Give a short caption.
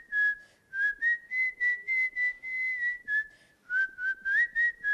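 A woman whistling a tune into a handheld microphone: a quick run of short, clear notes stepping up and down in pitch.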